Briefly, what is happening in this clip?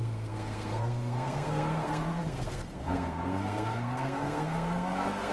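Peugeot 206 rally car's engine at full stage pace, heard from inside the cabin.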